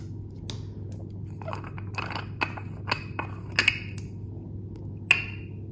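A small glass cosmetic jar being handled and opened by hand: a string of light clicks and short scraping sounds as the lid comes off, with one sharper click near the end.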